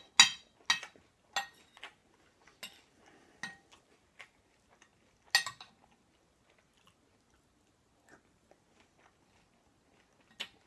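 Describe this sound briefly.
Metal spoon clinking and scraping against a porcelain plate while eating cereal.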